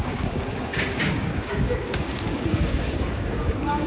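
Outdoor city-street ambience: a steady low rumble, with a few faint, short sounds over it.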